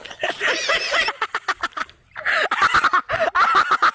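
A person's loud voice yelling in wavering, broken-up cries.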